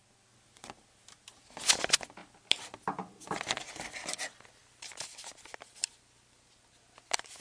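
Handling noise from a camera being picked up and set up: irregular clicks, knocks and rustling against the microphone, busiest from about two seconds in and again near the end.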